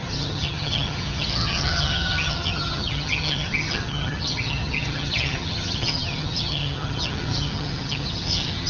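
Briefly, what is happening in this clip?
Many small birds chirping busily in quick, irregular short notes over a steady low background rumble.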